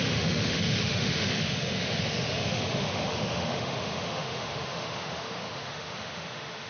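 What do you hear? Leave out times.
Sea waves breaking and washing over a pebble and sand beach, swelling and ebbing in slow surges.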